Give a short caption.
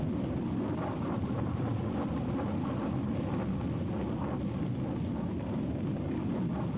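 Thor booster's liquid-fuel rocket engine firing through liftoff and climb: a steady, dense rumble whose higher part slowly fades as the rocket climbs away.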